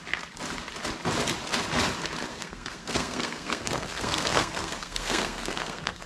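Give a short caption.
Bagged topsoil being tipped and worked into a planter.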